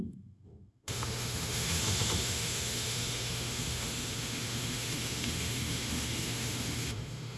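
Slices of pork belly sizzling in hot fat in a frying pan: a steady sizzle that starts suddenly about half a second in and drops to a lower level near the end.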